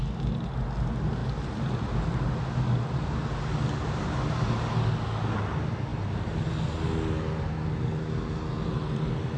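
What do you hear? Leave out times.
Wind rumbling on the microphone of a moving bicycle, over tyre and road noise, with cars going by a few times.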